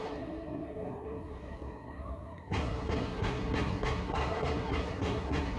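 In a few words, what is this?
bangs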